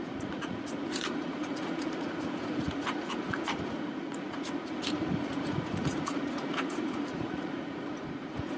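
Scattered small clicks and taps of hands and a small screwdriver on the plastic back of a TI-84 graphing calculator as its battery cover is worked off, with a few sharper clicks. A steady low hum runs underneath.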